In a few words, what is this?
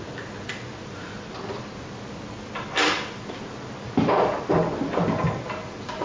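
sewing machine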